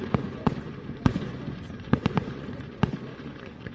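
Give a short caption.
Fireworks display: aerial shells bursting in quick succession, a near-continuous run of bangs and crackles.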